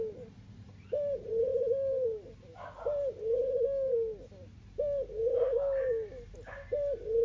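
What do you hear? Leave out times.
Ringneck dove cooing over and over.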